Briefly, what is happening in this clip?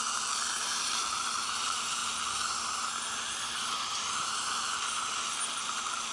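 Ultrasonic dental scaler and suction tube running together during scaling of heavy tartar.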